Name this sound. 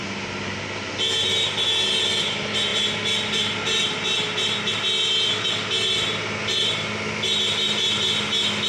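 truck engine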